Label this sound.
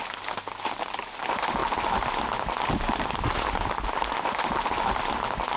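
rain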